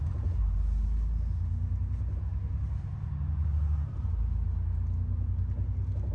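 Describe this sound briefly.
Bus engine and road rumble heard from on board: a loud, deep rumble whose engine note rises slowly several times as the bus pulls through its gears.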